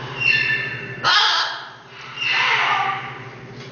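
Scarlet macaw giving three harsh squawks in the first three seconds, the second short and the third the longest.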